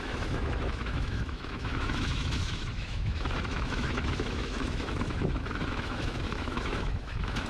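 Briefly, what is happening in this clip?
Mountain bike descending a rough dirt trail at speed: tyres rumbling and the bike rattling and knocking over stones and roots, with heavy wind buffeting on the camera microphone.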